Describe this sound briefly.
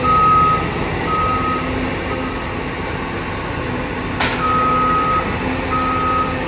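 Diesel engines of heavy construction equipment running steadily, with a few sharp metal clanks.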